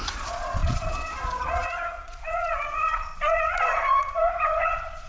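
A pack of hunting dogs baying and yelping together, several voices overlapping, as they run a flushed wild rabbit; the cry builds and is loudest in the second half.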